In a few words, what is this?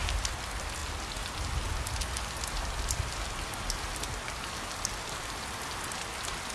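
ambient noise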